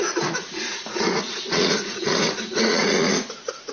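A person's breathy, growling noises, three in quick succession about halfway through.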